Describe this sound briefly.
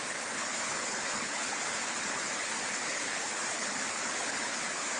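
Waterfall falling down a rock face into a shallow, stony pool: a steady, even rush of water with no breaks or changes.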